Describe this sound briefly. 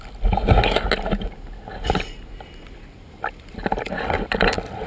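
Water sloshing and lapping in irregular splashes, with a few sharp knocks.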